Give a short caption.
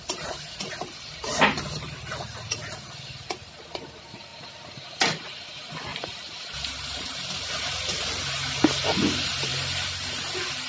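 Chopped onions, tomatoes and bay leaves sizzling in hot oil in a steel karahi, with a spatula clicking and scraping against the pan as they are stirred.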